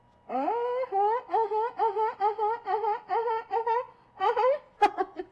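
A woman's high-pitched, wordless vocalizing with food in her mouth. It opens with a rising glide and runs into a quick string of short pitched "mm" sounds, about four a second, like muffled laughter. Near the end come a few sharp mouth clicks.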